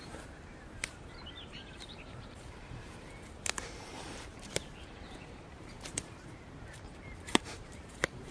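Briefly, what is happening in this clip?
Flower stems snapping as chamomile heads are picked by hand: about eight short, sharp snaps at irregular intervals over a low outdoor hiss.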